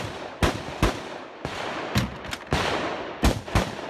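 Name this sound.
gunshots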